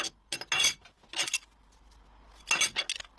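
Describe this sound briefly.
Stainless steel strips handled and set down on a steel welding table: an irregular string of sharp metallic clinks and taps.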